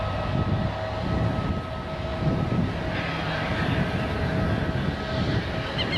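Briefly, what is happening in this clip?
Airbus A319 jet engines at taxi power: a steady whine over a deep rumble as the airliner turns to line up on the runway.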